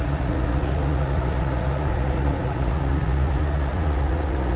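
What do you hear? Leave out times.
Steady low hum of a cog railway train passing on the next track, its yellow biodiesel locomotive and coach rolling by slowly.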